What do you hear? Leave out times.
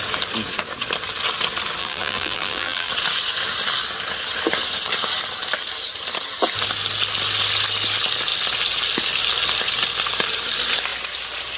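Pieces of freshly caught hilsa fish deep-frying in oil in a pan over a clay stove: a steady sizzling hiss with scattered small pops of spitting oil.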